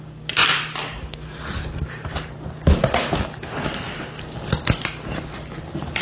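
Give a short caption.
Knife slicing through packing tape on a cardboard box.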